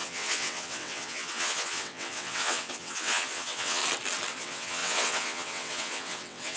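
Plastic packaging crinkling and rustling as a plastic-wrapped bundle of diamond-painting drill bags is handled and opened, irregular with sharper crackles here and there.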